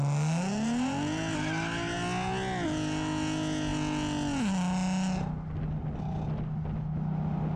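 Infiniti G37 sedan's 3.7-litre VQ V6 under hard acceleration, its pitch climbing steadily for about three seconds and holding high. Around four and a half seconds in, the pitch drops as the throttle eases, and the engine settles to a steady cruise.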